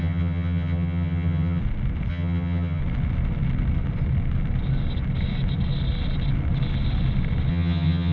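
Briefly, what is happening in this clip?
Car driving on a wet road, heard from inside the cabin: a steady engine hum under constant road and tyre noise.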